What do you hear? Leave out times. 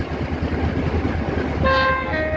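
EMD GL18B diesel locomotive sounding its multi-tone horn, heard from the moving locomotive.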